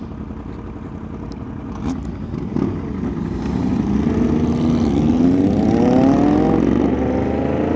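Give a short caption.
Motorcycle engine pulling away from a stop, its note rising through about three gear changes in quick succession.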